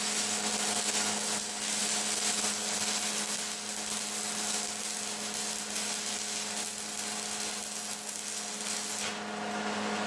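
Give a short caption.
Stick-welding arc from a 3/32 low-hydrogen electrode on an Esab 215ic inverter welder.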